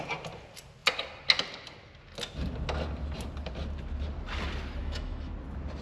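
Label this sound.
strut bar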